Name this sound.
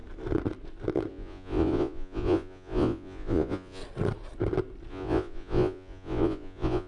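chewing ice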